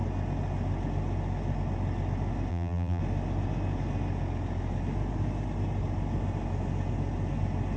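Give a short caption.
Log truck's diesel engine running steadily while it powers the truck's self-loading knuckleboom crane, which is lifting logs off the load.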